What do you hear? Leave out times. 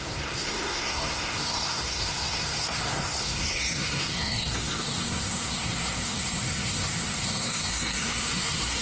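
A JJRC 8HC toy drone's small electric motors and propellers give a high buzzing whine. Its pitch keeps wavering up and down as the throttle and distance change.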